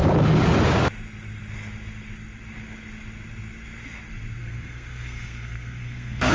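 Wooden boat under way: wind buffeting the microphone over the running engine and rushing water. About a second in it cuts off suddenly to a much quieter stretch with only a faint low steady hum, and the loud wind and engine noise return near the end.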